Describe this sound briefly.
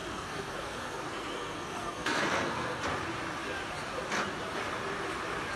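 Metal clunks from the control levers of a heavy-duty engine lathe as they are shifted by hand, about eight sharp knocks spread out.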